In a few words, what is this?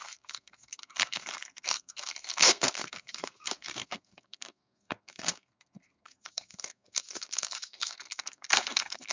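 card pack wrapper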